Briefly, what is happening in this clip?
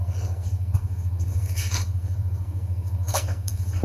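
Food packaging handled at a table: scattered taps and knocks.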